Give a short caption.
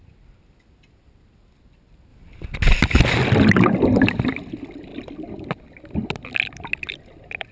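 Sea water heard through an action camera's waterproof housing.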